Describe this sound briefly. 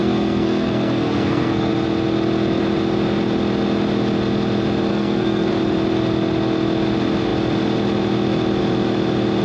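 2015 Yamaha R1M's crossplane inline-four (CP4) engine running through an Akrapovic exhaust at steady revs, a constant drone that holds its pitch.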